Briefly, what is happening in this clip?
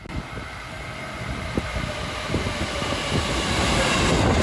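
Train running on the Negishi Line, growing steadily louder, with a rumble of wheels, a whine of several tones above it and a few sharp knocks.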